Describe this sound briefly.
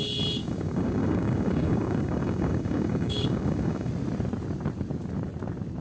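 Wind buffeting the microphone over a steady rumble.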